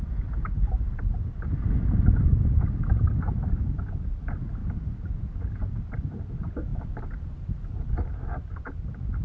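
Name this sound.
water on kayak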